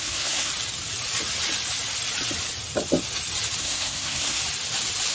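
Rice vermicelli sizzling steadily in a hot oiled wok over medium heat as they are stirred and tossed with chopsticks.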